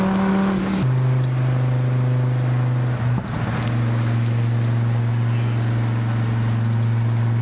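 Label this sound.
car engine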